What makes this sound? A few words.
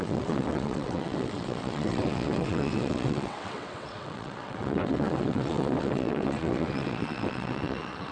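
ambient noise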